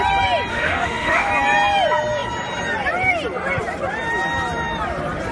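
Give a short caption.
A tightly packed crowd of fans, many of them kids, calling out over one another at close range, many voices rising and falling at once over the arena's background rumble.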